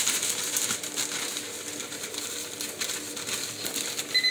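Clear plastic bag crinkling and rustling as dough balls are shaken in it with cinnamon sugar. A short high beep sounds near the end.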